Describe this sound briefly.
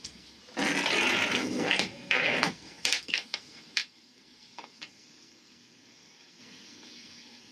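Braided sailing line being hauled through a small block shackled to the lifeline.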